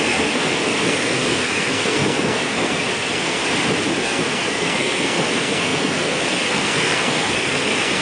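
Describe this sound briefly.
Passenger train running through floodwater over the tracks, its wheels throwing up spray: a loud, steady rush of churning water.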